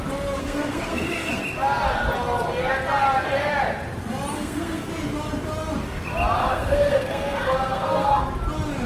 National Museum of Taiwan Literature 台灣文學館 - Taiwan's anti-nuclear power movement 反核遊行
People are fighting for the anti-nuclear power.